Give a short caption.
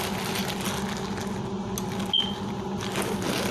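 Plastic bag of balloons crinkling and rustling as it is shaken and handled, over a steady low hum.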